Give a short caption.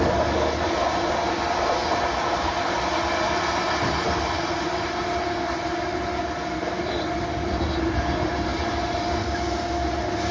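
Electric freight locomotive running, heard from the driver's cab: a steady two-tone hum over rumbling rail noise.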